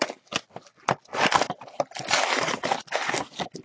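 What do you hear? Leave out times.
A cardboard hockey card box being opened by hand and its wrapped packs pulled out and stacked, with dense rustling, crinkling and tearing of cardboard and pack wrappers.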